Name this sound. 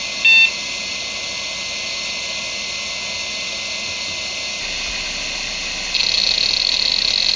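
hard drive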